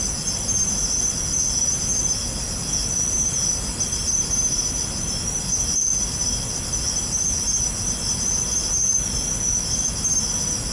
Ln., Haipu Rd., Xiangshan Dist., Hsinchu City - Insects
Insects sound, Dog sounds, Zoom H2n MS+XY
Hsinchu City, Taiwan, September 2017